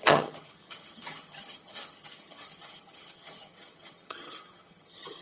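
Small brush working paint stripper over a metal toy car body: light scraping with frequent small taps of metal on metal, and one sharper knock just after the start.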